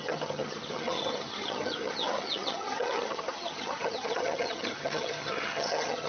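Soil being scooped with a spoon on a stick and dropped into a cut-down plastic bottle: faint scrapes and scattered light taps. A chicken clucks and small birds chirp in the background.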